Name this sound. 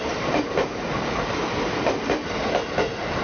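electric train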